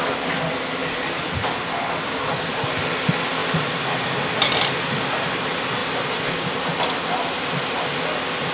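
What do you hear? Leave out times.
Steady hum and hiss of room air-handling and equipment cooling fans.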